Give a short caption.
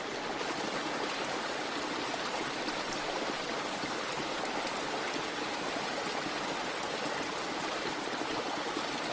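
Creek water running steadily over rocks in a small spill, a continuous trickling and splashing.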